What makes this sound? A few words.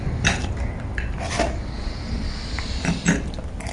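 footsteps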